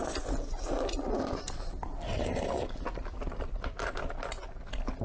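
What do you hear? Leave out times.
Close-miked eating sounds.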